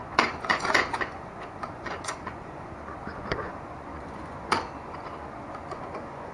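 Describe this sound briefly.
Mountain bike drivetrain turned by hand.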